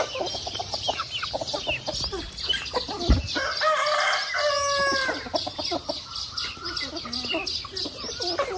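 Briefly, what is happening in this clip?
A flock of chickens clucking and making short high chirps.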